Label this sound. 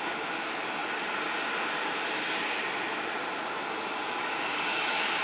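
jet engine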